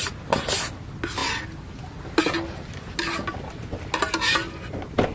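A metal ladle scraping and clinking against a camping cooking pot while cooked instant noodles are scooped out, about seven strokes. A few strokes leave a short ring from the pot.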